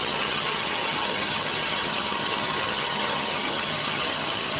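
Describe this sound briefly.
Band sawmill ripping lengthwise through a large mahogany log, the blade cutting steadily as the log is fed through on its carriage. An even, unbroken machine noise with no pauses.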